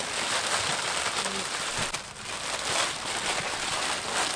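Plastic bags crinkling and rustling as several packs of fresh rice noodles are unwrapped by hand, with a brief lull about two seconds in.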